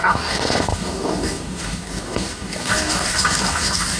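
Wooden spoon stirring a gritty sugar, coffee and olive-oil scrub in a small glass bowl, faint, with a quick run of light clicks against the glass within the first second and a single click a little past the middle.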